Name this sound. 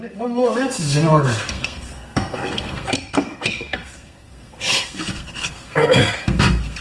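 compressed air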